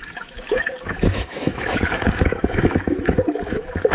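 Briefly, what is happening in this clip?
Water sloshing and gurgling, muffled as heard underwater through a camera housing, with irregular knocks.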